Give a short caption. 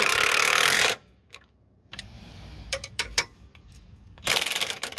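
Impact wrench running in three bursts, tightening the bolts of a Jeep Grand Cherokee WJ's new front lower control arm.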